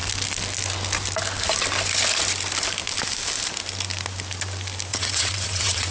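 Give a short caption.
Dry twigs and sticks rustling and snapping as they are handled and piled onto a small, newly lit wood fire, with scattered sharp cracks all through and a steady low hum underneath.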